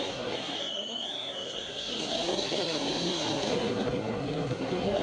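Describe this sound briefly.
Wind rushing over the microphone of a powered paraglider gliding down with its motor stopped, swelling and easing, with a thin high whistle that wavers now and then.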